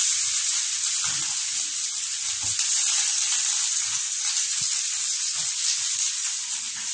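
Water at a rolling boil in a large wok, a steady hiss, as suantangzi noodle dough is squeezed into it.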